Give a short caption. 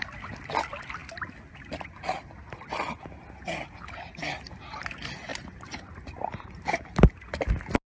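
Golden retriever swimming with a ball in its mouth: short, irregular dog sounds over water sloshing.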